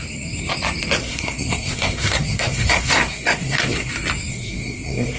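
A knife scoring around the skin of a kendil avocado, heard as a run of short scratchy crackles from about half a second in until near the end. Crickets chirr steadily throughout.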